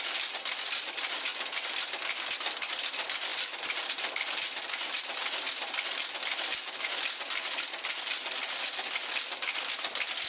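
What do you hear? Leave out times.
Monotype composition caster running and casting type: a loud, continuous, dense mechanical clatter of many fine clicks.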